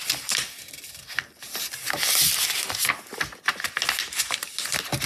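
Sheet of paper being folded back and forth into fan pleats: crisp crinkles and sharp creasing clicks, with a longer rustle of paper about one and a half seconds in.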